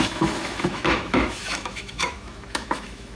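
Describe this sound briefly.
Handling noise from a leather handbag being moved and lifted by its handles.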